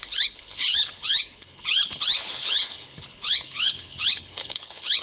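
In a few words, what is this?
bird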